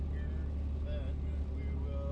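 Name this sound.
pickup truck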